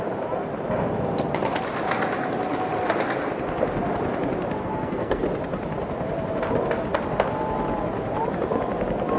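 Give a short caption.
Dense, continuous automatic gunfire from many weapons at once, a crackle of overlapping shots and bursts with no real pause.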